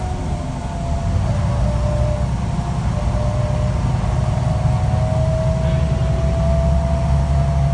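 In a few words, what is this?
bus engine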